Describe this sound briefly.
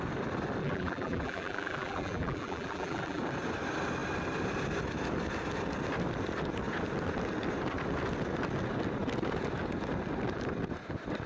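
Kart engine running at speed, heard from on board the kart, its pitch dipping and rising again as the driver lifts off and accelerates through the corners.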